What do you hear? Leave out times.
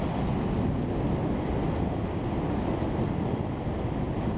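Steady wind rush buffeting the microphone of a camera carried by a skier moving fast downhill, mixed with skis sliding and scraping over packed snow.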